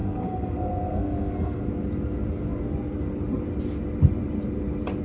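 Inside the cabin of a Sydney Trains Millennium electric train: a steady rumble with a constant electrical hum, and a falling whine from the traction motors that dies away within the first two seconds as the train slows. A single short thump comes about four seconds in.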